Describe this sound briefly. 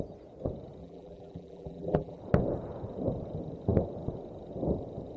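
Ammunition exploding in a warehouse fire: a continuous low rumble broken by irregular sharp cracks and bangs.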